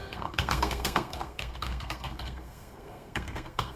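Typing on a computer keyboard: a quick run of keystrokes, a short pause, then a few more keystrokes near the end.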